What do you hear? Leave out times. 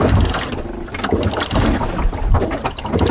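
A small wooden boat rocking in choppy water: waves slapping the hull and gusts of wind on the microphone, with irregular knocks and rattles throughout.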